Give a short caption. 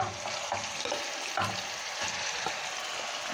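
A few light knocks and clicks.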